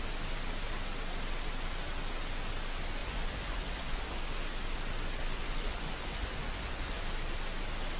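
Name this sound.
static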